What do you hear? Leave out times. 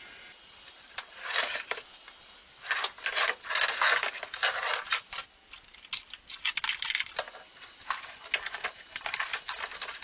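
Hands working a wiring harness and its plastic connectors on a plastic heater box: scattered clicks, knocks and rustling of wires.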